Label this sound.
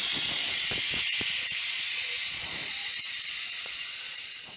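hiss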